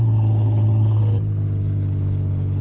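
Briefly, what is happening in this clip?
Toyota Tacoma pickup's engine running on snow, its revs rising and falling several times.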